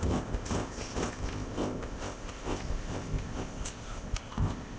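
Crisp biscuit crunched by repeated bites and chewing close to the microphone, a quick, irregular run of sharp cracks.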